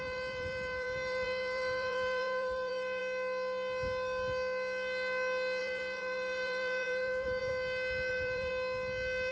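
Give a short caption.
Public warning siren sounding one long, steady tone that does not rise or fall, signalling the time to break the Ramadan fast (iftar).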